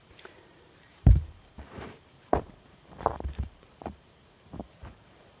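Rocks being set down by hand to build a stone fire-pit ring: a heavy thud of a stone dropped onto the dirt about a second in, then a sharp knock of rock against rock, followed by a few lighter knocks and scrapes.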